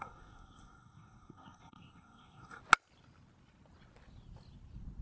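A softball bat striking a tossed softball: one sharp crack about two and a half seconds in, over a faint outdoor background.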